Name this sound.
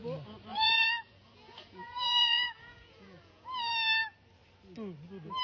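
puma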